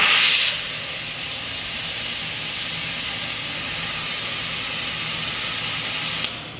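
Gas torch flame of a hydrogen-oxygen gas made from water, lit and hissing loudly. It flares up strongest just as it catches, settles into a steady hiss, and cuts off abruptly about six and a half seconds in.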